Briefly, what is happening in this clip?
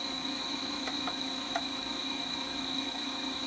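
Häussler dough mixer running while mixing: a steady motor hum with a thin high whine and scattered light ticks.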